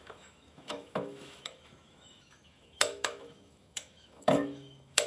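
Click-type torque wrench tightening a motorcycle kickstand's pivot bolt: several separate sharp metallic clicks, some ringing briefly. The wrench clicks over at its set torque of 18 ft-lb.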